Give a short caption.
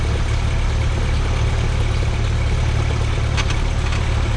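Cessna 172's piston engine idling steadily as the plane taxis, a constant low drone with the propeller turning slowly.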